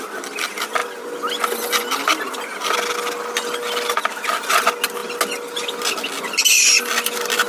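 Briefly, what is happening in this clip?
Knife cutting through an old rubber tire casing, giving irregular sharp clicks and squeaks.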